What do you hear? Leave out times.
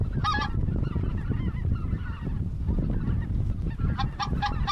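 A large flock of geese calling overhead: many short honks overlapping, thickening into spells of rapid chattering calls now and then, over a steady low rumble of wind noise.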